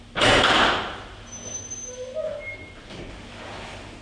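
A heavy double door swung shut, landing with two bangs in quick succession about half a second in, then dying away quickly.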